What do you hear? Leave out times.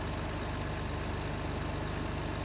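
2011 Komatsu PC350LC-8 excavator's turbocharged six-cylinder diesel engine running at a steady speed.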